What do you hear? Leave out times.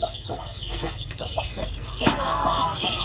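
A group of ducklings peeping, many short high chirps overlapping.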